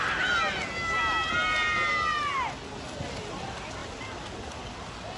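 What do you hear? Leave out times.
Spectators shouting and cheering on swimmers in a backstroke race.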